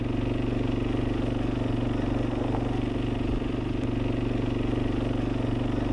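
Motorcycle engine running at a steady, unchanging pitch.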